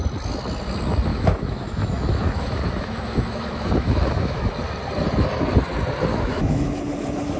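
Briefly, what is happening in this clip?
Diesel engines of a dump truck and a crawler bulldozer running under load as the dozer pushes dumped dirt.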